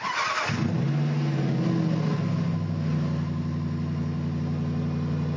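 A car engine starting: a short burst of noise, then the engine catches about half a second in and settles into a steady idle, its pitch easing slightly lower over the next second or two.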